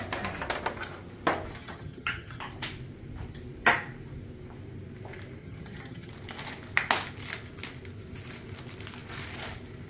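Kitchen handling noises: scattered clicks, knocks and crinkling as a disposable aluminium foil pan and a plastic bag of flour tortillas are handled. The sharpest knock comes about three and a half seconds in, and two quick knocks follow about six and a half seconds in.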